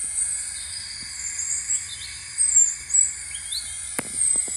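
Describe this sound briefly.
Birds chirping and twittering in many short, quick calls over a steady high insect drone, like a countryside nature ambience.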